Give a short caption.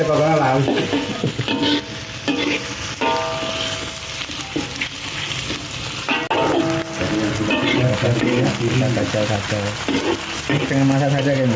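Sliced shallots and garlic sizzling in hot oil in an aluminium wok, stirred with a metal spatula. The frying hiss is loud and steady throughout.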